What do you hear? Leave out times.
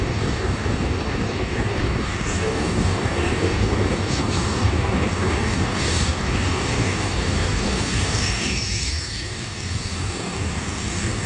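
Freight train of open-top trash cars rolling past: a steady rumble of steel wheels on rail, with high-pitched wheel squeals coming and going and a few sharp clicks.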